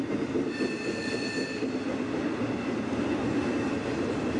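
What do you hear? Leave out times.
Autorack freight cars rolling past, their steel wheels rumbling on the rails, with several brief high-pitched wheel squeals.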